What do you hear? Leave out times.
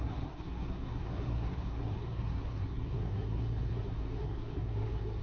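BMW R1200RT's flat-twin boxer engine running steadily at cruising speed.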